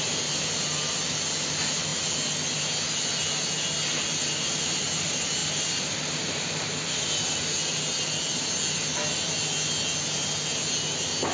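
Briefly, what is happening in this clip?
Steady, loud drone of workshop machinery with a constant low hum, under TIG welding of a pipe socket joint.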